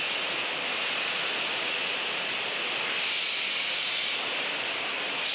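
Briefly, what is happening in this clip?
Loud, steady hissing din of a foundry molding line with pneumatic jolt squeeze molding machines running.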